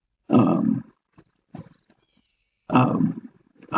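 A man's voice making two drawn-out hesitation sounds, filler 'uh'-like noises, one about half a second in and one about three seconds in, with a few faint ticks between them.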